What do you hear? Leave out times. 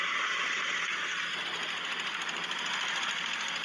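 Side-by-side UTV engine running hard while driving on sand.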